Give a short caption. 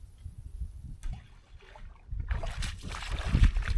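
Rubber boots wading and splashing through shallow river water.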